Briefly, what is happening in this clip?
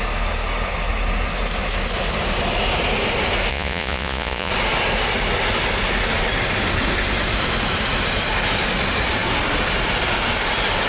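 Freight train wagons rolling past: a steady, continuous rumble and rattle of wheels on the rails.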